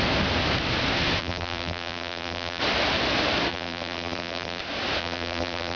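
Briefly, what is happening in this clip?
Heavy rain pouring down steadily as a sudden downpour arrives, a dense, loud hiss of rain on the street, lawns and parked cars.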